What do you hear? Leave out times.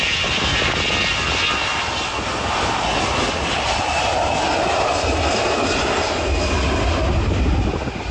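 Airbus A320-family airliner's twin jet engines spooling up to take-off thrust.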